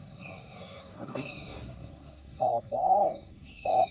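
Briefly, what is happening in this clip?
A dove cooing.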